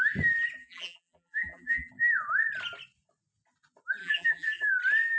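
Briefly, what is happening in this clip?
Caged small pet parrots calling.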